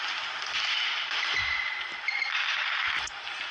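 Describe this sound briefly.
Badminton rally: sharp strikes of the shuttlecock off the rackets and several short, high squeaks of shoes on the court, over a steady noisy hall background.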